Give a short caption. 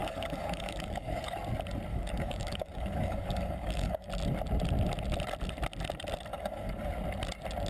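Mountain bike ride on a dirt forest trail, recorded on the moving bike: steady wind rush and rumble on the microphone, with a few sharp knocks and rattles as the bike goes over bumps.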